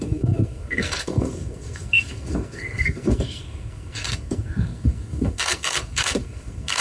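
Camera shutters clicking now and then, with a quick run of clicks a little before the end. A few faint short high chirps sound early on.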